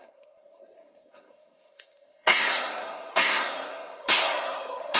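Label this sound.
gunshot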